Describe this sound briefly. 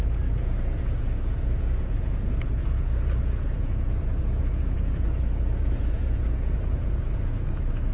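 Boat engine running steadily, a continuous low hum with no change in speed.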